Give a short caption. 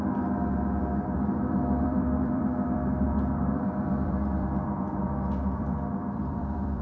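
Several gongs played together: a dense, sustained wash of overlapping ringing tones with a slow throbbing in the deep tones.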